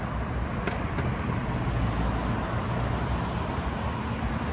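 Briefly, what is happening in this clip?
Road traffic on a multi-lane city street: a steady hum of car engines and tyres that swells now and then as vehicles pass.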